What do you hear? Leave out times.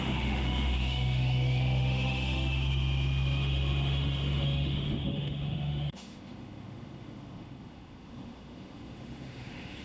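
Heavy diesel dump truck engine running loud and close, with a steady deep hum.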